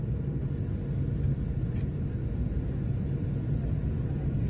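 Steady low rumble inside the cabin of a Boeing 737-800 on approach to land: its CFM56-7B turbofan engines and the airflow over the fuselage, with a faint steady hum above it.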